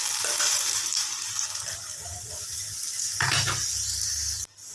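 Spoonfuls of urad dal batter frying in hot oil with a steady sizzle and crackle. There is a louder burst about three and a half seconds in, and the sizzle cuts off abruptly near the end.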